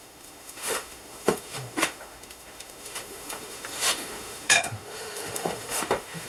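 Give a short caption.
Scattered sharp knocks and clatters of a wooden batter spreader and a large round metal socca pan being handled and pushed onto the oven floor.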